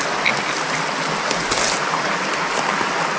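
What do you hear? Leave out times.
Small woodland trout stream running, a steady rush of water. A few light clicks sound over it.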